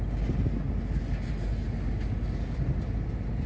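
Container flatcars of a freight train rolling slowly past close by, a steady low rumble of steel wheels on the rails.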